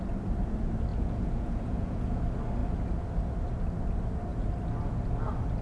The College of New Jersey, Pennington Road, Ewing Township, NJ, USA - Sylvia Lake
Recorded using Audio-Technica USB Microphone.
17 March 2014, 21:25